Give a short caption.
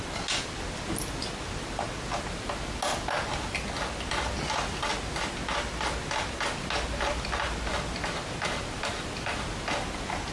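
Small screwdriver turning a long body-shell screw into the plastic underside of a Heljan O gauge Class 45 model locomotive: scattered single clicks.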